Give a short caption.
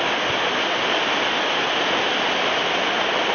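Small waterfall rushing steadily as water tumbles over stones.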